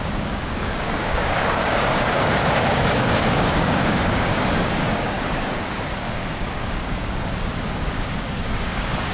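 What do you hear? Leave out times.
Pacific Ocean surf breaking and washing up the shore.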